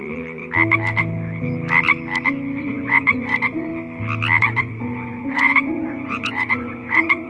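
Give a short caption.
Frog croaking.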